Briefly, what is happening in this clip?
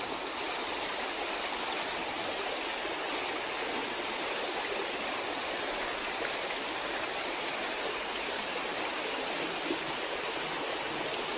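Steady, even rush of moving water in a goldfish tank.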